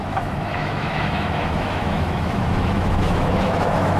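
A car engine running with a steady low hum that grows gradually louder.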